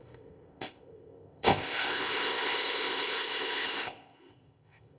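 A brief click, then the 1968 Datsun 1000's starter motor cranks the engine over for about two and a half seconds, starting with a sharp clack and stopping abruptly. The starter is energised by shorting across the solenoid terminals with a spanner to bypass a dead ignition switch, and the solenoid engages and winds the motor over really well.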